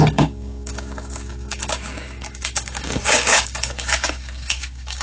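Foil trading-card pack wrapper crinkling and tearing as it is pulled open by hand, in irregular crackles with the loudest rips a little past three seconds in.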